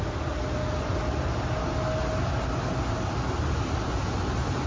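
Denver Airport automated train car running through its tunnel, heard from inside: a steady rumble and rushing noise. A faint steady whine, which the rider credits to the car's motor, fades out about three seconds in.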